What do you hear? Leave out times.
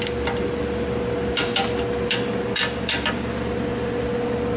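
Torque wrench with a 14 mm socket ratcheting and clicking on the cylinder head bolts of a 1.3-litre Suzuki Samurai engine during the final tightening pass toward the 46 to 50.5 ft-lb spec.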